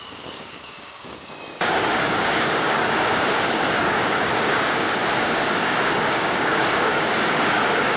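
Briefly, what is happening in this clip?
F/A-18-type carrier jet engines on the flight deck.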